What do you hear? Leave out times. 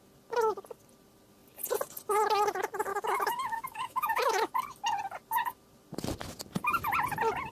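A cat meowing and yowling in several wavering, drawn-out bouts.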